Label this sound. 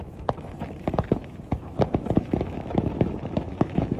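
fireworks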